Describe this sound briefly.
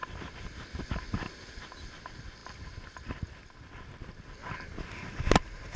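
Spinning reel being cranked, ticking and clicking, over a faint wash of surf.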